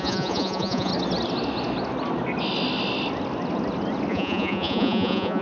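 Many birds singing and calling together: a stream of short repeated chirps, with a buzzy trill about two and a half seconds in and another about four and a half seconds in, over a steady low hum.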